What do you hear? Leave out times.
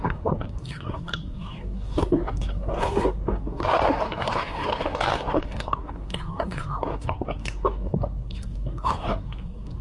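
Close-miked crunching and chewing of soft, crumbly frozen 'cotton ice', many small irregular crunches, with a metal spoon scooping through the ice now and then.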